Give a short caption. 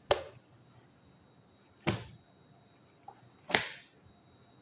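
Stiff pages of a wallpaper sample book being turned one by one, each landing with a short, sharp flap.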